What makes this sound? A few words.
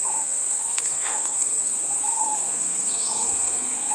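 insects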